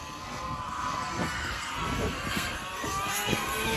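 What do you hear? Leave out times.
Go-kart engine passing on the track.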